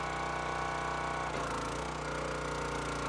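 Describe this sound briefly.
Small engine of a hydraulic log splitter running steadily.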